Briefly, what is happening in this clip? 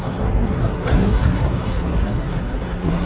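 Container freight train's wagons and brake van rolling past on the track: a steady low rumble with occasional wheel knocks over rail joints.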